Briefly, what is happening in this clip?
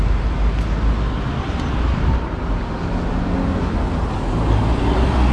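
Street traffic and road noise heard from a moving bicycle.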